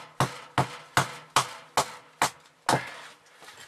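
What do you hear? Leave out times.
Kindling being chopped with a small blade.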